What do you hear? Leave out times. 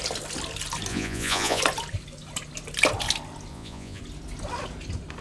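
Water running.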